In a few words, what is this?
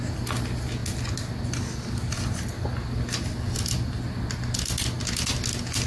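toy figure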